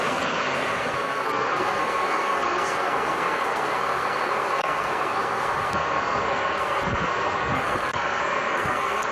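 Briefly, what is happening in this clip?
Rushing floodwater from a burst water main streaming over the street, with a fire engine's pump motor running steadily underneath.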